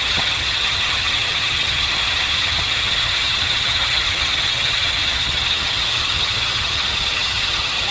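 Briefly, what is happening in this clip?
Small waterfall and stream rushing steadily over rocks.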